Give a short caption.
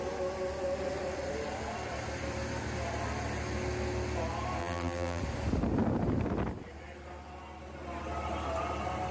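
A man's voice reciting a prayer over a loudspeaker, with a steady low rumble underneath.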